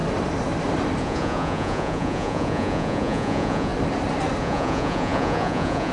Deak Ferenc Ter Underground - deak ferenc ter minus one
People walking and talking on the minus one level of the metro station deak ferenc ter, from far the escalator and trains are audible. A lot of other stations are renewed, this one is still old.